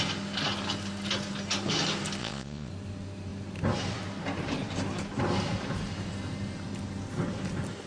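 An engine running with a steady low hum, under irregular knocks and rustles.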